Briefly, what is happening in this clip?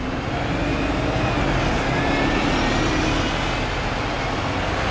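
Diesel buses and traffic passing close on a city street.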